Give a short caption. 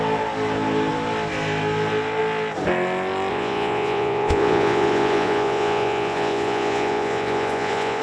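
Supercharged Holden Commodore's engine held at high revs through a long burnout, the spinning rear tyres squealing.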